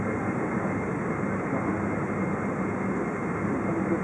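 Boeing 777-200's jet engines running at low taxi power, heard from inside the cabin as a steady whooshing noise.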